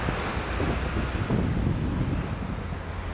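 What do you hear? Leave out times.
Street traffic.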